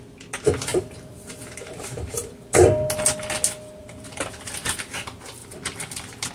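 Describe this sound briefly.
Foil wrapper of a block of Philadelphia cream cheese crinkling as it is opened, a run of rapid crackly clicks and rustles.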